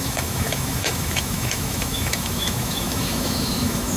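Cat chewing a rat, with a few sharp crunching clicks of bone being crushed in the first three seconds, the loudest about a second in.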